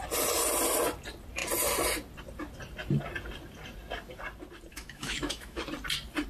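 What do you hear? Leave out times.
Close-miked eating sounds from a meal of chewy whelk with bibim noodles and crisp water parsley pancake: steady chewing with many small wet mouth clicks.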